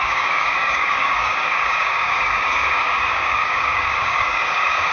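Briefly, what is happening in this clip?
Hydraulic pump of a radio-controlled Kubota U17 mini excavator whining steadily while the machine digs soil and swings to load it into a truck bed.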